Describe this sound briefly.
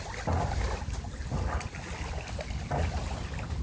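Small waves lapping softly on a pebbly beach, with a steady low rumble of wind on the microphone.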